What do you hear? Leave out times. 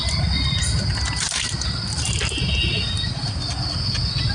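A steady high drone of insects such as crickets runs throughout, with scattered bird chirps and a rooster crowing faintly.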